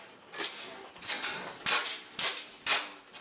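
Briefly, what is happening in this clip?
Old 1930s butane-fuelled generator engine running, each exhaust beat a sharp crack.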